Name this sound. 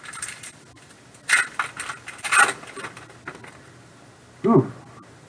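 card pack wrapper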